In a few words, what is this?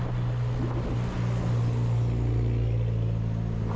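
engine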